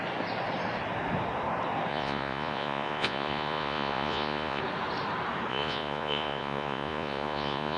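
Steady noise of highway traffic. A single sharp click comes about three seconds in, and two short high chirps come around six seconds in.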